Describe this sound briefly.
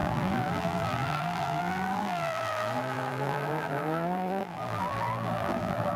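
Drift car, a Nissan S14, sliding through a corner: its engine revs up and down while the tyres squeal.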